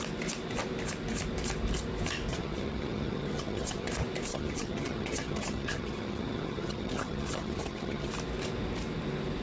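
A deck of Lo Scarabeo Egyptian Tarot cards being shuffled by hand: quick, light clicks and flicks of card edges, irregular at several a second.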